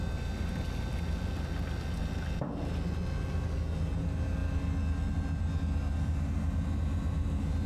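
A motor runs steadily with a low drone while green coolant is pumped into radiant-floor heating lines. There is a short click a little under two and a half seconds in.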